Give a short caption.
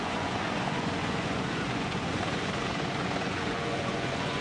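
Several military helicopters, including an AH-1 Cobra and OH-6s, flying low past as a steady rotor and turbine drone.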